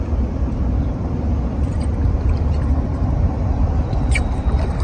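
Raid Japan Killer-D topwater lure, with its duralumin diving lip, being reeled across the surface and churning the water as it wobbles. Under it runs a steady low rumble, with a faint sharp tick about four seconds in.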